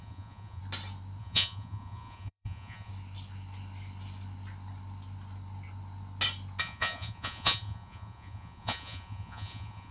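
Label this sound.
spoon and bowl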